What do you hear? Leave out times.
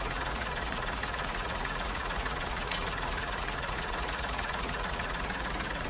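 Massey Ferguson 135's three-cylinder Perkins diesel engine running steadily at idle, cold, on a near-freezing day with no manifold heater used.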